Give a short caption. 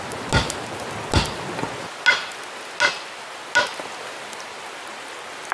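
Hand forging with a hammerstone on hot iron axe stock.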